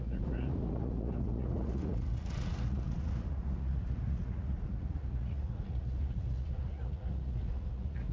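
Wind buffeting the microphone of a camera riding a chairlift, a steady low rumble, with a brief hiss about two and a half seconds in.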